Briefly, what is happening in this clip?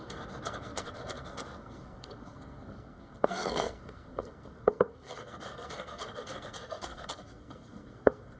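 Chef's knife slicing carrot planks into thin julienne strips on a wooden cutting board: a continuous rasping rub of quick light cuts.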